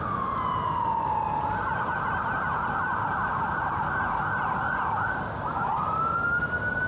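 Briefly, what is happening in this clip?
Emergency vehicle siren wailing.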